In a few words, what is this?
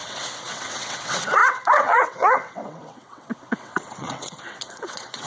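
dog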